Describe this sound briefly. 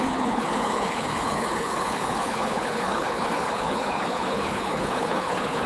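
A container freight train hauled by a Class 88 locomotive passing at speed.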